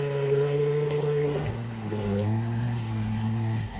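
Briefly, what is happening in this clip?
Diesel engine of a John Deere tracked grapple skidder running under load.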